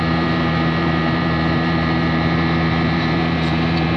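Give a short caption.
Aircraft cabin noise in flight: a steady engine drone with several steady humming tones over an even rush.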